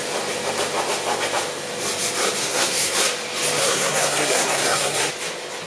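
Pen scratching on notebook paper in irregular strokes as it writes, busier in the second half and stopping about a second before the end, over a faint steady hum.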